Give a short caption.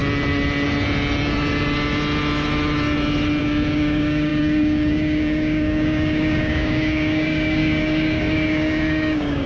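Yamaha RX two-stroke single-cylinder motorcycle engine run hard at full throttle, a high, steady note.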